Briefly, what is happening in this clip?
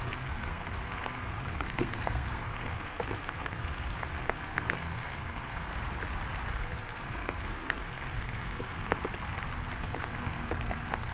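Steady rain falling, with scattered single drops ticking sharply close by.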